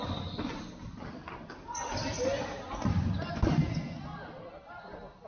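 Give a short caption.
A futsal ball being kicked and bouncing on an indoor sport-court floor: several dull thumps.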